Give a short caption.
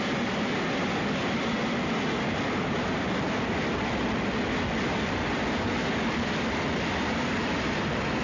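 Massive fireworks barrage at full intensity: firecrackers going off so fast that they merge into one steady, loud wall of noise with no break.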